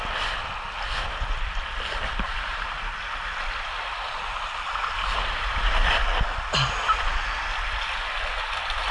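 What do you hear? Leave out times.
Small waves washing and gurgling against shoreline rocks.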